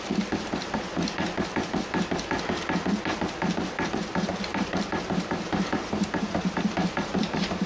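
A tabby cat's front paws patting and scratching fast at a clear plastic food container with a red lid: a steady run of quick plastic taps, several a second, that stops near the end. The cat is trying to get at the food inside.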